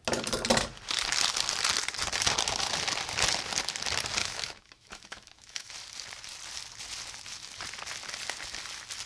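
Plastic packaging crinkling: a plastic mailer bag rustling loudly as it is opened, then from about halfway a bubble-wrap bag crinkling more softly as it is handled, with a few sharp crackles near the end.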